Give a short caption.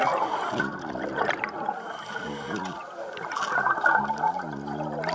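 Muffled underwater gurgling and bubbling from a diver working among sea urchins, with a few wavering tones.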